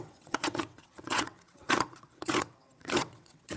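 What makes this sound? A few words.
can opener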